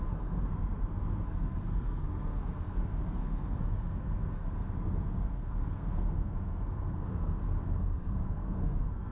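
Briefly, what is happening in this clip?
Cabin noise of a Nissan X-Trail e-Power at highway speed, a steady low road and tyre rumble.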